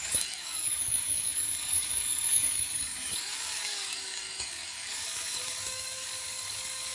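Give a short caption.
Corded electric drill spinning a flexible wire cable inside a motorcycle exhaust header pipe to scour out carbon.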